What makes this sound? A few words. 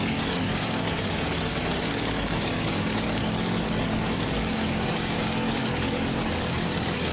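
ATV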